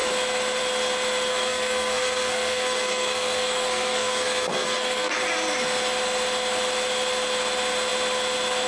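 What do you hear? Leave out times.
Bengal cats fighting.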